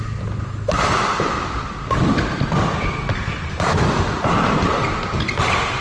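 Badminton rackets striking the shuttlecock in a doubles rally: a run of about seven sharp hits, roughly one a second, beginning about a second in.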